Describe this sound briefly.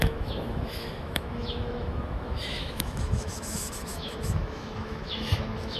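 A flying insect buzzing on and off, a steady low hum that fades and returns, with short high bird chirps scattered through it.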